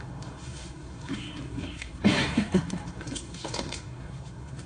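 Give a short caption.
Dog chewing and gnawing on a small found object, a run of faint wet clicks and crackles.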